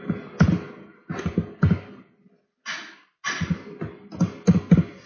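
Computer keyboard being typed on in short clusters of keystrokes, with sharp clicks and dull thumps.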